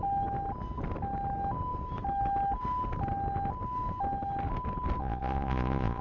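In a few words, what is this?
siren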